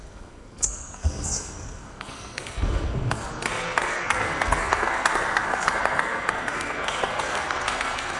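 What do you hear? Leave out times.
Celluloid-type table tennis ball clicking off bats and the table.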